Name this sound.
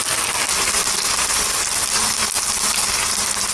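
frying steak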